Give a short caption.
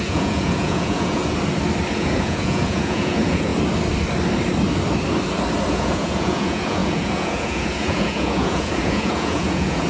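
Pressure washer jet spraying water onto a car's alloy wheel and tyre.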